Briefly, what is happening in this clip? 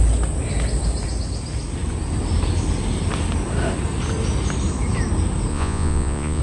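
Forest birds calling and insects chirping, scattered short calls over a steady background.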